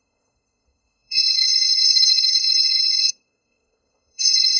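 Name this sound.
telephone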